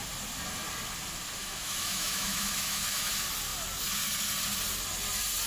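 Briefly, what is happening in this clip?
Steam locomotive U 29.101 Krutwig hissing as it approaches, steam venting from its cylinder drain cocks with a low rumble underneath.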